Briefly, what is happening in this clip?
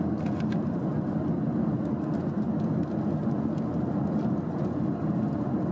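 Steady in-flight cabin noise of a Boeing 737, an even rush of engines and airflow, with a few faint clicks and rustles as a cardboard snack box and a plastic snack packet are handled.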